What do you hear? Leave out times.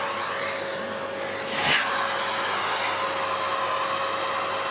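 Vacuum cleaner running steadily with a constant whine, its hose nozzle drawn over a cat's fur.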